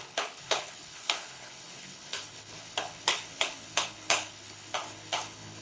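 Table knife scraping and tapping against a ceramic plate as peanut sauce and sweet soy sauce are stirred together, in short, uneven strokes about two a second.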